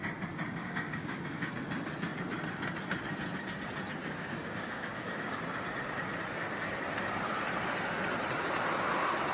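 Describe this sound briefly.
Ridable live-steam miniature locomotive pulling away.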